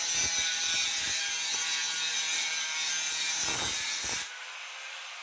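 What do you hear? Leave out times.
Angle grinder with a cut-off wheel running.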